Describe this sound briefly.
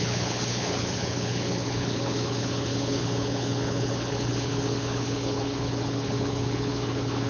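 Fire truck engine running steadily: a constant low drone that holds the same pitch throughout.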